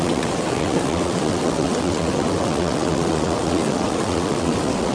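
Steady rush of river water, with white water pouring out of a concrete spillway outlet.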